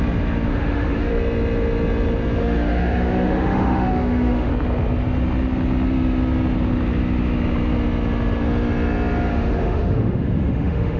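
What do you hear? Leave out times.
Aprilia Tuono V4 Factory's V4 engine heard onboard at speed.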